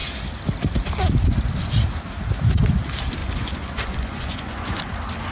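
Footsteps of cleats striking artificial turf during quick agility footwork: a run of irregular thuds, busiest in the first three seconds and sparser after.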